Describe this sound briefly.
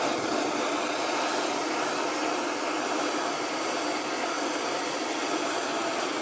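Gas blowtorch flame burning with a steady hiss, heating the bottom of an aluminium motorcycle fork leg to free a threaded part.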